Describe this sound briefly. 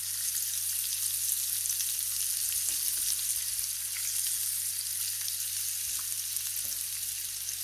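Hot oil and spice sauce sizzling steadily in a pan as crumbled boiled potatoes go into it, with a steady low hum underneath.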